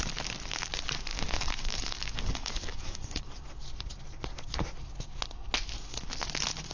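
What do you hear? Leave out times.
Blocks of gym chalk crushed and crumbled in the hands over a bin of loose chalk powder.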